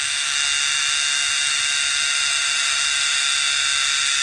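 Electric beard trimmer running steadily with a high, even buzz, reading about 77 to 78 dB on a phone decibel meter held beside it.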